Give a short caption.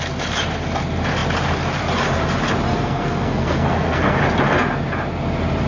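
Volvo EC160B tracked excavator's diesel engine running steadily under working load, with repeated crashes and cracking of timber and sheet-metal debris as the bucket tears the house apart.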